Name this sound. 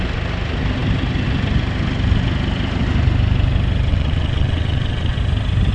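car engine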